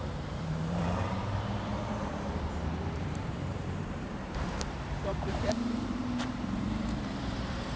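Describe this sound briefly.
City street traffic: car engines running and moving through an intersection.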